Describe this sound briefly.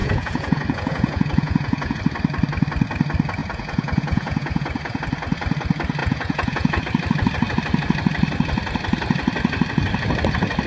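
Kubota RT140 Plus walking tractor's single-cylinder diesel engine running steadily with a fast, even chugging beat while working in mud.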